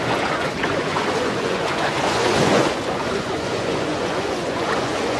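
Beach ambience: a steady wash of small waves and lapping sea water, with faint distant voices.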